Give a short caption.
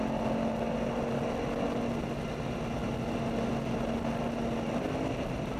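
V8 sports car engine heard from inside the cabin at speed.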